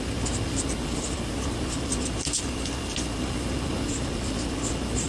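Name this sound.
paintbrush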